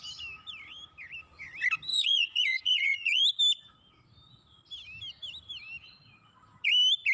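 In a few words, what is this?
magpie-robin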